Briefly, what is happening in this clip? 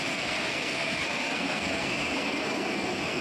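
Freight train of autorack cars rolling steadily past: a continuous rumble and rattle of steel wheels on rail.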